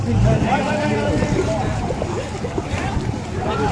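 Several people talking and calling over one another, the chatter of a group of onlookers, with a brief low rumble at the start.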